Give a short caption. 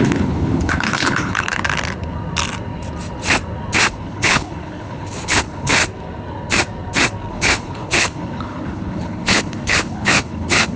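Aerosol spray-paint can spraying.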